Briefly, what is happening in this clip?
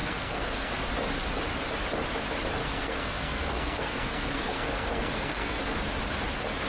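Steady rain falling.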